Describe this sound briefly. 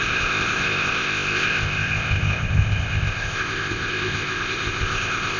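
Motorcycle engine running at road speed, its note shifting gently with the throttle, under steady wind rush on the microphone.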